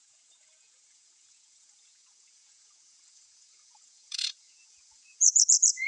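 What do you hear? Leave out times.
Brown-chested jungle flycatcher singing.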